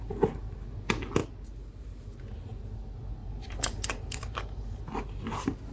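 Handling sounds of a handbag: a scattering of short clicks and rustles, with a quick cluster of them about four seconds in as the satchel is set down and picked up again.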